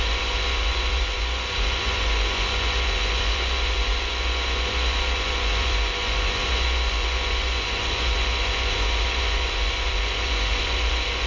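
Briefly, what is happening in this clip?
Rans S-14 light aircraft's engine and propeller droning steadily in flight, with a heavy low rumble of wind over the externally mounted camera.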